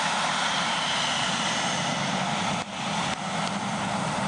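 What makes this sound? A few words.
jet airliner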